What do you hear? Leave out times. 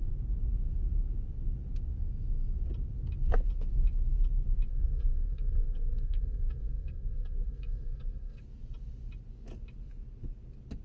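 Engine and road noise inside a pickup truck's cab while driving.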